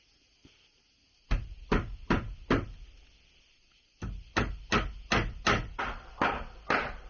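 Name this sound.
strikes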